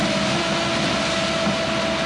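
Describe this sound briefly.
Hyundai HX210AL excavator's diesel engine running steadily under work, with a steady pitched tone over the engine noise.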